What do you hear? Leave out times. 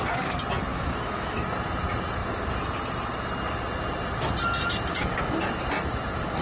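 Liebherr 932 crawler excavator's diesel engine running under load as it tracks up onto a lowboy trailer.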